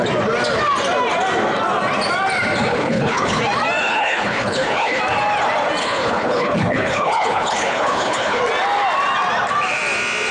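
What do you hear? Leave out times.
Basketball game in a gymnasium: the ball bouncing on the hardwood amid a crowd of shouting voices.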